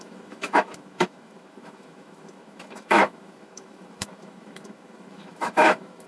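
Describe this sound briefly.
Scattered light clicks and taps of small hand tools handled over a circuit board.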